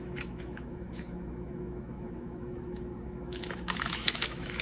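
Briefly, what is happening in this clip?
Paper pages of a spiral-bound notebook being turned by hand.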